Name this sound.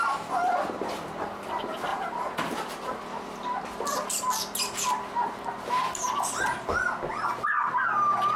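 puppy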